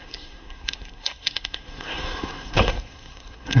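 A few light clicks of an arrow being readied on a short Turkish Sipahi bow, then, about three-quarters of the way in, one sharp crack as the bow is shot.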